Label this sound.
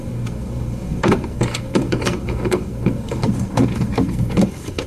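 screwdriver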